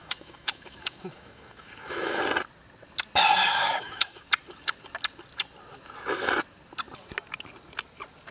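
A man's short vocal exclamations while eating, three of them, the loudest about three and a half seconds in. Behind them run a steady high-pitched hum and many quick sharp clicks.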